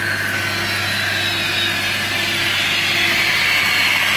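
Kato N-gauge model of the VT 18.16 diesel railcar set running along the track: a steady whir of its small motor and wheels rolling on the rails, growing louder about three seconds in as it comes closer.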